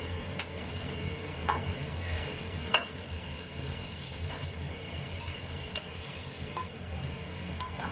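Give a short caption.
Noodles and vegetables sizzling in a hot wok as they are stirred and tossed with a slotted spatula. Scattered sharp taps and scrapes of the spatula against the pan come through the steady sizzle.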